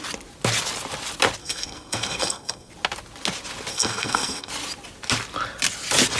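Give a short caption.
Paper and cardstock rustling and sliding as a stack of handmade scrapbooking pieces is pulled out of a stuffed envelope and handled.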